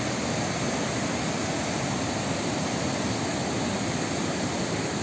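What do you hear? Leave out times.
Steady, loud rush of a waterfall pouring over rock ledges into churning white-water rapids.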